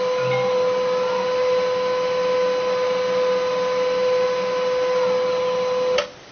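Printer running: a steady, even-pitched motor whine that stops with a click after about six seconds.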